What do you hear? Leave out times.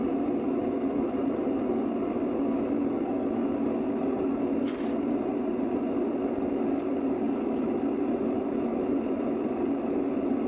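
Small foundry furnace firing at full heat, a constant steady rushing noise, while aluminum strips melt in its crucible.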